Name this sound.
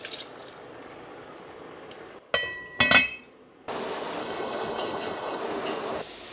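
chopping and frying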